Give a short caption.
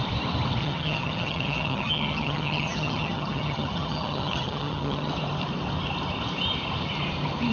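Outdoor ambience: a steady low rumble and hiss, with faint scattered bird chirps. A few small clicks come as a male northern cardinal pecks at sunflower seeds in a window feeder.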